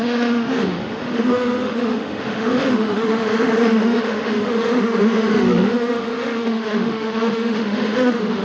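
A steady bee-like buzzing, wavering slightly in pitch, with short dips about a second in and again near six seconds.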